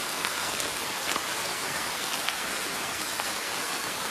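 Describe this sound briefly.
Steady rain sound: an even hiss, strongest in the upper range, with a few faint drop ticks scattered through it.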